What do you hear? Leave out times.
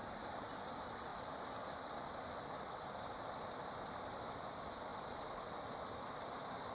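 Small mountain-river waterfall spilling over a rock ledge into a pool: a steady, even rush and hiss of falling water.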